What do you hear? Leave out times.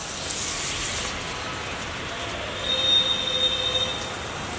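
Food sizzling in a pan, a steady hiss.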